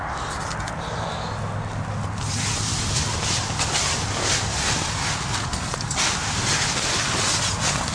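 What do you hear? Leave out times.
Nylon tent fabric rustling and crinkling against the camera as someone crawls in through the tent door.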